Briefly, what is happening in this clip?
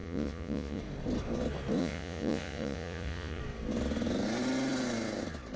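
Dirt bike engine revving through the gears while riding: a string of short rising revs with quick drops between shifts.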